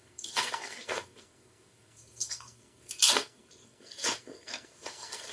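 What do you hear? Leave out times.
Kettle-cooked potato chips being chewed close to the microphone.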